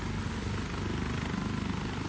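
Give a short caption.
Twin-turbine ambulance helicopter (Leonardo AW139) running at full rotor speed on the ground and starting to lift off.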